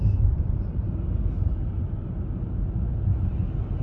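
Steady low road and tyre rumble heard from inside a car's cabin while it drives at highway speed.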